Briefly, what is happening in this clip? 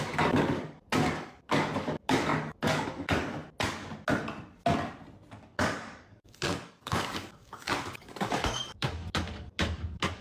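Drinks being packed away by hand.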